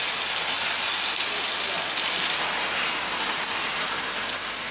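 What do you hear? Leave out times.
GFZ-4 vial filling, plugging and crimping machine running: a steady mechanical hum with a high hiss from its turntable and conveyor, and a couple of faint clicks.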